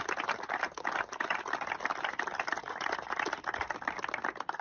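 A small group of people clapping by hand: quick, dense applause that thins out near the end.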